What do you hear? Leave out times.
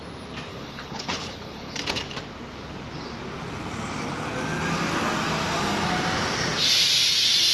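Cabin sound of a BMC Belde city bus with a Cummins ISBe 6.7 turbo diesel and ZF Ecomat six-speed automatic: the engine pitch rises as the bus gets under way.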